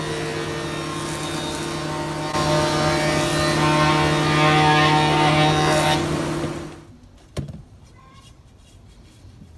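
Sliding-table panel saw running with a steady motor hum while its blade cuts an angle along a narrow wooden strip; the cutting noise gets louder for about three seconds midway. The saw sound drops away about six and a half seconds in, followed by a single knock.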